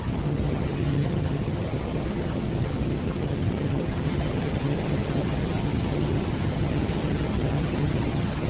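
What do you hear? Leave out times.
Steady rushing of Fukiware Falls, a wide horseshoe-shaped curtain waterfall, pouring over its rock ledge close by.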